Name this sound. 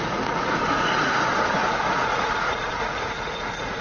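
train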